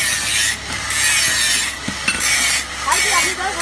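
A rhythmic rasping hiss that surges about once a second, with short dips between. A couple of light hammer taps on hot steel at the anvil come in the second half.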